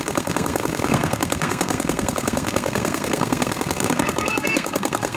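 Paintball markers firing in rapid streams, well over ten shots a second, without a break.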